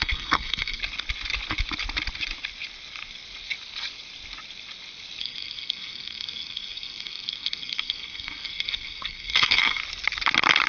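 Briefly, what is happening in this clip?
Splash-pad water jets spraying onto a GoPro's waterproof housing, heard as loud bursts of rushing, splashing water.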